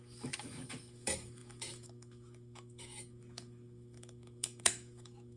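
Scattered small metal clicks and clinks of pliers and trap chain as a hog ring is bent closed onto the chain, with one sharp click about four and a half seconds in. A steady low hum runs underneath.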